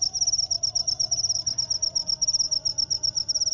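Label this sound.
cricket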